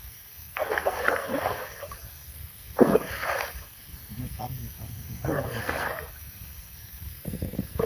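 Water splashing in four short bursts a couple of seconds apart, as a hooked carp thrashes at the surface while it is played in to the bank.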